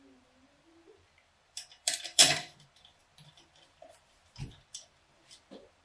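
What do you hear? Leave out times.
Irregular small metallic clicks and taps as screws are handled, set into the carburetor's top plate and started with a screwdriver.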